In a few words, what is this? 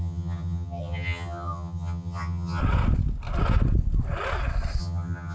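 child voice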